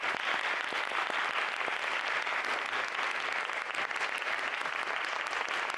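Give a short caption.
Audience applauding at the close of a speech: many hands clapping at once in a dense, steady patter.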